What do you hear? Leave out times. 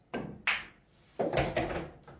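Pool cue tip striking the cue ball.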